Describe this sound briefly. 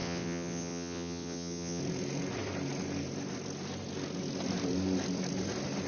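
Walk-behind petrol lawn mower engine running steadily while cutting grass, a constant drone with small rises and dips in level as the mower is pushed.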